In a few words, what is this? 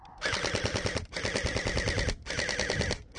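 gel blaster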